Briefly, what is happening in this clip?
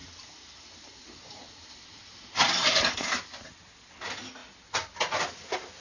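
Pots, metal bowls and plastic basins being handled on a floor: irregular knocks, clinks and scrapes.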